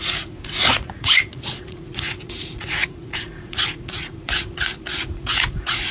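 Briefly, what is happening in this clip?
A hand rubbing and smoothing a sheet of paint-covered paper on a desk, a quick run of short scratchy strokes with brief pauses between them. A faint steady hum runs underneath.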